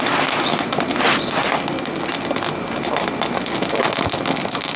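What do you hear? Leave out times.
Wood crackling and popping as it burns in a stainless-steel Signstek secondary-combustion camp stove.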